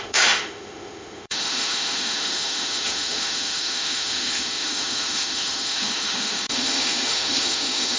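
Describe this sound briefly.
Kitchen tap running into a stainless-steel sink, the water splashing onto leafy salad greens in a metal colander.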